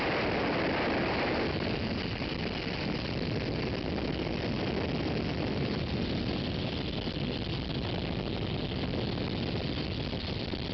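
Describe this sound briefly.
Engine and propeller of a 1929 biplane in flight, heard on board as a loud, steady drone.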